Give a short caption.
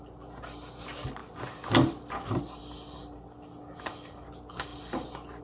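A person eating a burger with the mouth close to the microphone: chewing.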